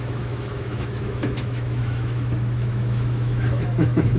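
Steady low mechanical hum inside a submarine compartment, with a few faint clicks over it.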